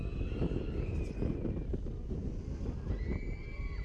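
Riders on a swinging-arm fairground thrill ride screaming over heavy wind rumble on the microphone. One long high scream holds and slowly falls over the first two seconds, and another starts near the end.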